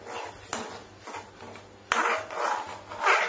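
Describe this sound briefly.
Steel spoon stirring and scraping against a metal kadai as lumps of jaggery dissolve in water, in quick irregular clinks.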